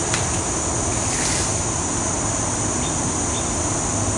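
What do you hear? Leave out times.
Steady high-pitched insect chorus droning outdoors.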